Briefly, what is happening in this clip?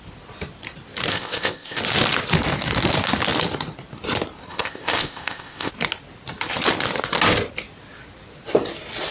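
Clear plastic bags of model kit parts crinkling and rustling as they are handled, in irregular bursts with a few sharp clicks.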